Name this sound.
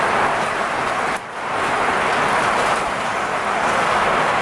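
model train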